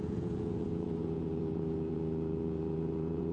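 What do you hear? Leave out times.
Yamaha MT-09 SP's three-cylinder engine through an Akrapovic Racing Line exhaust with the db-killer removed, running at a steady cruise.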